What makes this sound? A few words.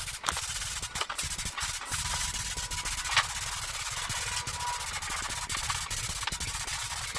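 spray gun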